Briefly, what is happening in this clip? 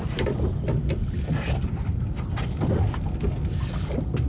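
Water and wind noise aboard a small fishing boat: a steady low rumble with scattered light knocks and clicks.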